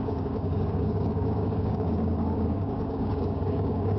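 A vehicle engine idling steadily with an even, unchanging hum.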